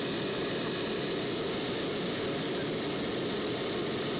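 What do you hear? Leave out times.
Model jet turbine running steadily: a constant high whine over an even rush of noise.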